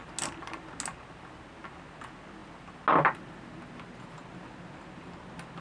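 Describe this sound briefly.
A hand wrench clicking and clinking on the acorn nuts of a Piranha 140cc engine's tappet cover.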